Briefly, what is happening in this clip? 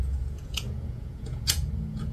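Snap-off craft knife blade cutting through paper on a cutting mat: irregular sharp clicks and ticks as the blade cuts and lifts out small pieces.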